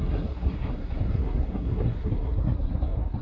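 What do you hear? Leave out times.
Car driving on a road with a steady, loud low rumble of road noise and wind buffeting the microphone.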